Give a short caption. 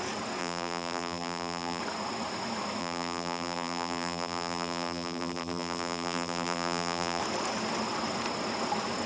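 Steady rush of running water, with a steady high-pitched insect drone above it.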